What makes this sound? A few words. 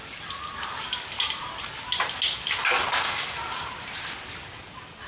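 dog claws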